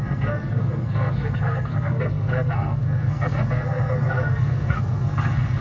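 Semi truck's engine and road noise making a steady low drone inside the cab at highway speed, with voices talking over it.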